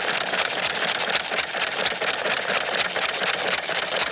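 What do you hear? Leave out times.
Old hit-and-miss stationary gas engine running, with a fast, steady mechanical clatter.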